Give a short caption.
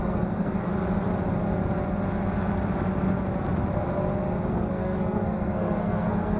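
Quadcopter's electric motors and propellers buzzing steadily in flight, heard through a camera mounted on the aircraft, with a constant low hum and rushing air.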